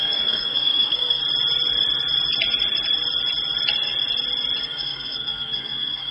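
A steady high-pitched tone over a faint low murmur that slowly fades.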